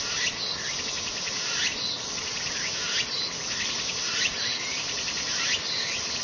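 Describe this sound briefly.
Insects calling.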